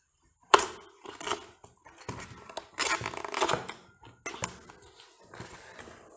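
Hands handling the black plastic housing of an Amazon Basics air inflator and drawing its air hose out of the storage compartment at the back: a series of plastic clicks and knocks, the loudest about half a second in, and a longer scraping rustle around two and a half seconds in as the hose comes out.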